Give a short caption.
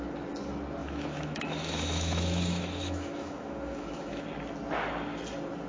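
Slime being stirred and kneaded by hand in a plastic bowl: scattered small clicks and soft handling noises over a steady room hum.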